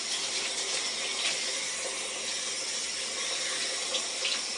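Tap water running steadily while a dog is bathed, a constant hiss with a few small splashes.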